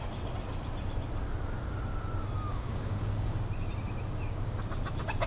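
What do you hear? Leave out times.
Backyard birds calling.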